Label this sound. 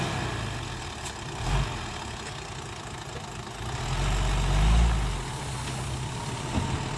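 dump truck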